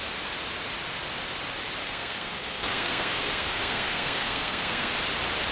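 Amplified noise floor of audio interface mic preamps, a steady hiss. It starts with the Lewitt CONNECT 5, and about two and a half seconds in switches to the louder hiss of the Steinberg UR22C. Near the end it steps up once more.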